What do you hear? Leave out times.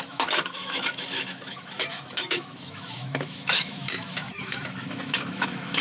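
Irregular clicks and knocks of hard plastic clock parts being handled and set down while a quartz wall clock is taken apart to free its movement.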